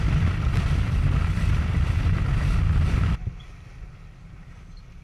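Wind buffeting the microphone aboard a sailboat under sail: a loud, rough rushing noise that drops abruptly to a much quieter steady rush about three and a half seconds in.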